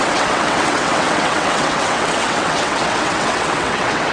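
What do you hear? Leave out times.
Heavy rain falling on soaked ground and standing water: a steady hiss with scattered sharp ticks of single drops.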